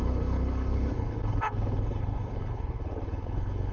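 Motorcycle engine running steadily in first gear on a rough climb, its note changing about a second in. A short horn beep sounds about one and a half seconds in.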